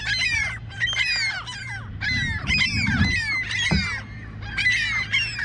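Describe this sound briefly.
A gull colony calling all at once.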